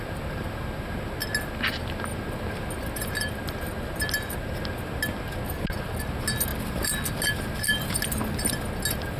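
Light metallic jingling and clinking in irregular bursts, thickest and loudest in the middle stretch, like small metal pieces shaken with movement.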